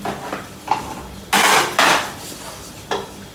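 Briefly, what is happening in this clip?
A metal utensil scraping and clinking against a saucepan in quick strokes as white sauce is stirred to keep it from sticking to the bottom.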